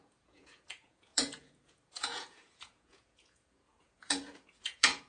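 Eating sounds: a metal spoon clicking and scraping against a ceramic plate, a handful of short separate clicks spread out, with some chewing.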